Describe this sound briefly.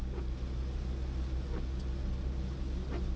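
Car driving, with a steady low rumble of engine and tyres on the road.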